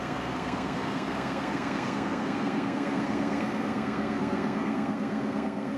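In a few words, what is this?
diesel locomotive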